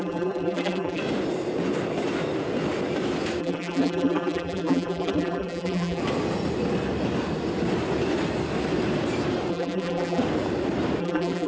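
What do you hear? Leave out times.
CSX intermodal freight train's container and trailer cars rolling past at track side: a steady, loud rumble of steel wheels on rail with a clickety-clack over the rail joints.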